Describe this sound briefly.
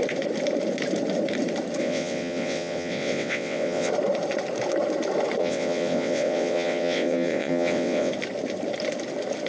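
Underwater sound picked up through an action camera's waterproof housing.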